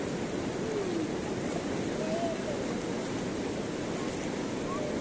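Steady rushing of a full, fast-flowing river.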